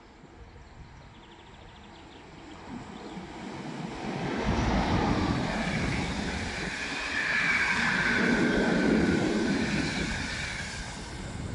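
Electric locomotive hauling a passenger train running through a station past the listener: the noise builds as it approaches, is loudest as the locomotive and coaches go by with wheels rumbling on the rails and a high hiss, then fades as the train moves away near the end.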